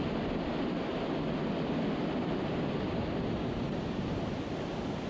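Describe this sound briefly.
Steady rush of white water pouring over a river weir and churning through the weir pool.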